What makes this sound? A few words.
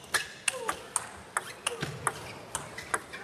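table tennis ball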